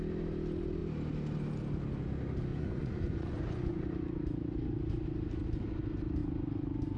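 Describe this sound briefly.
Dual-sport dirt bike engine running under way, its pitch rising and falling with the throttle.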